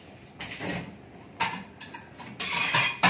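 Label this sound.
dishes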